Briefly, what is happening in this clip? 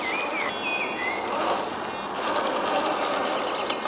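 Forest ambience with birds chirping now and then over a steady high insect-like tone. At times the whine of the RC crawler's brushed electric motor comes through.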